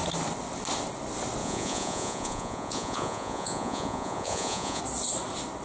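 Numatic Henry vacuum cleaner's motor winding down to a stop, its falling hum dying out about half a second in. After that, quiet room tone with a scattering of light clicks and knocks.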